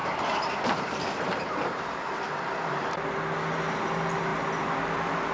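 Konstal 105Na tram running along the rails, a steady rolling noise with a few sharp clicks from the track. A steady low hum from the drive sets in about halfway through.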